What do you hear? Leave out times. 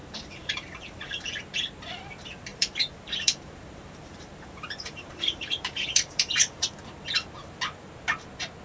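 A budgerigar preening.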